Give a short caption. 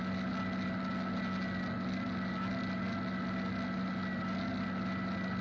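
John Deere 4620 tractor's diesel engine and the John Deere 3940 pull-type forage harvester it drives, running steadily under load while chopping hay: an even drone with steady higher whining tones over it.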